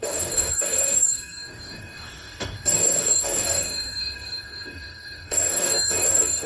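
Desk telephone ringing in the British double-ring pattern: three pairs of short rings. A single thump comes between the first and second pairs.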